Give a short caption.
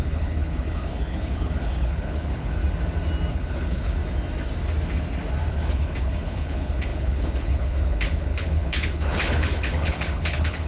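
Steady low rumble of a general cargo ship's engine and hull heard from inside the wheelhouse as she pitches through heavy seas.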